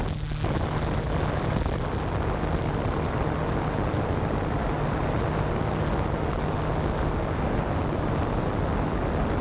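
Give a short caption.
Yuneec Typhoon G drone's electric motors and propellers droning steadily in flight, heard up close with a constant low hum and rushing noise.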